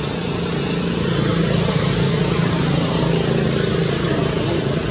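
Steady engine rumble with a noisy hiss over it, getting a little louder about one and a half seconds in.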